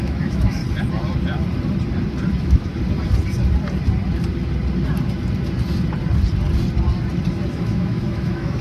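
Cabin noise of a Boeing 737-800 taxiing after landing: a steady low rumble from the CFM56 engines at idle and the airframe rolling on the taxiway, with indistinct passenger chatter under it.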